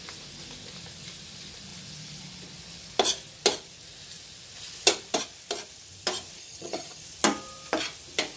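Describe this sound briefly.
Minced beef sizzling steadily in a stainless steel pan.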